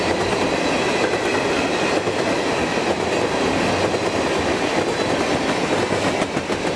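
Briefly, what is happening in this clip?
Freight train of loaded tank cars rolling past: steel wheels clattering over the rail joints with a steady, loud rolling rumble.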